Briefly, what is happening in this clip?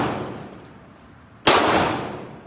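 Gunshots echoing through an indoor shooting range, fired from other lanes: about eleven sharp reports at irregular intervals, a few in quick pairs, each ringing off in a long echo.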